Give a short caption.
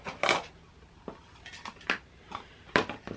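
A metal canteen cup handled and shaken with folded paper slips inside: scattered knocks and clinks.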